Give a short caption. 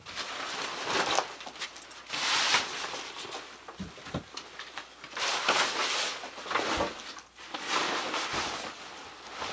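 Irregular rustling and crinkling from a folded paper map and a backpack being handled and packed, with several short knocks of items set down or bumped.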